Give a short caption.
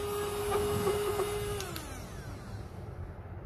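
Rechargeable handheld mini vacuum cleaner with a crevice nozzle running with a steady motor whine while sucking debris off a hard floor.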